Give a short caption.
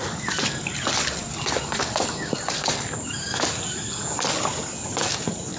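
Footsteps of people walking.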